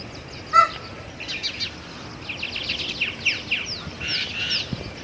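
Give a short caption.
Green parakeets calling in chirps and short squawks, coming in scattered bursts.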